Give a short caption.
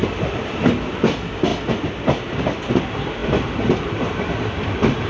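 ICF passenger coach wheels running over the track at speed: a steady rumble with frequent clickety-clack knocks from the rail joints. Heard from inside the moving coach.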